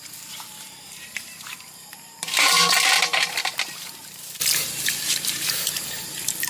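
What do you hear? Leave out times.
Shallow pond water sloshing, trickling and dripping as hands rummage through floating water hyacinth to pick snails. It has irregular splashes and several short, louder bursts after a quiet start.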